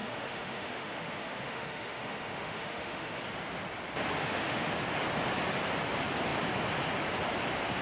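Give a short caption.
Two short bursts of rapid automatic gunfire.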